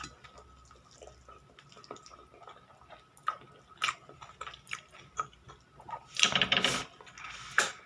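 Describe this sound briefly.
Close-up eating sounds of someone biting and chewing fried chicken wings.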